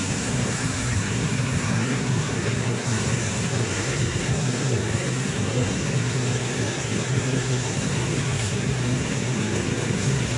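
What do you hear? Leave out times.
CNC cutting machine running an oscillating knife through printed board: a steady mechanical drone.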